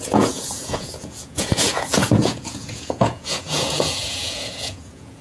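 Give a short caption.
Cardboard product box being handled, with loose plastic wrapping rustling.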